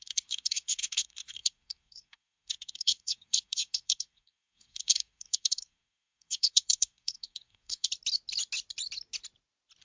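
Young mice squeaking in rapid runs of high-pitched chirps, in repeated bouts of about a second with short pauses between.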